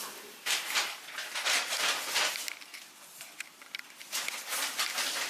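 Rustling close by: irregular bursts of crinkly noise, one group in the first half and another near the end.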